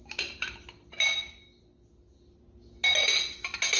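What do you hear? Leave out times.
Glass clinking against glass as a blue opalescent hobnail covered dish is handled: a few sharp clinks with a short ring.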